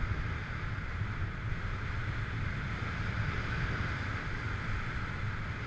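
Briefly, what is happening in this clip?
Skis sliding and scraping over groomed snow during a downhill run, a steady hiss with a low wind rumble on the microphone.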